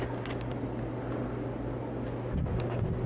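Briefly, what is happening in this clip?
Scattered sharp clicks and light knocks from handling small parts of a homemade laser, over a steady low electrical hum.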